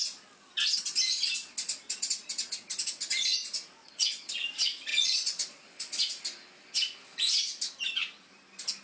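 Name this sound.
sparrow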